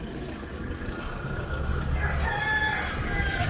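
A rooster crowing once, one drawn-out call of about a second and a half starting a little past halfway, over a low rumble of wind on the microphone.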